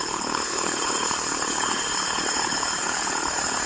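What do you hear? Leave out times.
Frenzy 600E electric RC helicopter on a 5S battery hovering: the steady whine of its electric motor, heard as several steady high tones, over the whir of the rotor blades.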